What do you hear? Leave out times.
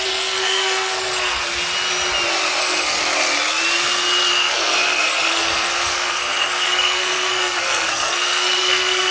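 Electric horse clippers running with a steady whine as they cut through a draft horse's coat.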